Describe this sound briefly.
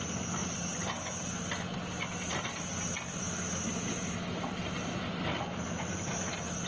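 Cat 320D long-reach excavator's six-cylinder diesel engine running steadily under load as the long arm digs and swings, with a steady high-pitched whine over it and occasional knocks.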